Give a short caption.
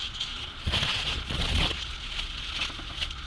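Plastic bubble wrap crinkling and rustling as it is wrapped and handled, with irregular small crackles.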